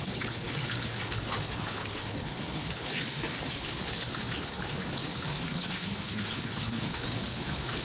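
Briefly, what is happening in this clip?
Crab pieces frying in hot oil in a wok, a steady crackling sizzle.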